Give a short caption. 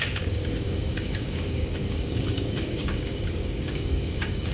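Scattered clicks and clacks of hard plastic toy vehicle parts being handled.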